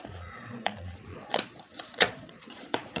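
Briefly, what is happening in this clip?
Cardboard product box being opened by hand: about half a dozen sharp clicks and snaps from the flaps and inner tray, with faint rustling between them.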